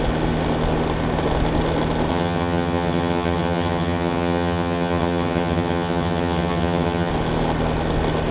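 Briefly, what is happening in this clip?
Small motorbike engine running steadily while riding along at an even speed, a constant drone with road noise mixed in.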